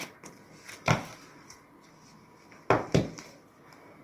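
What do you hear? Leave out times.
A deck of playing cards handled on a tabletop: a few light clicks and taps of cards.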